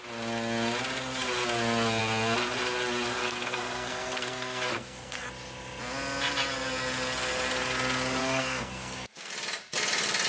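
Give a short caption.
Handheld air-powered cutoff saw trimming the brittle plastic flange at the back of a grille.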